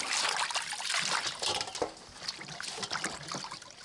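Water splashing and dripping as hands swish leaf lettuce around in a metal bowl of water and lift it out. The splashing is busiest in the first two seconds, then grows quieter and sparser.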